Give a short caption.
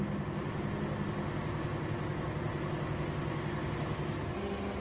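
Engine of a small 'frog' concrete pump running steadily while it pumps concrete through the delivery pipe.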